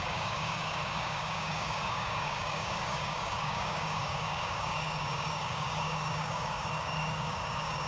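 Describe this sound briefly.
Jet airliner engines running steadily as a departing jet climbs away.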